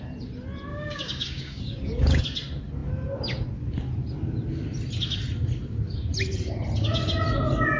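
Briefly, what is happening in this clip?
House sparrows chirping, many short chirps overlapping throughout, with wings flapping as birds fly in and out.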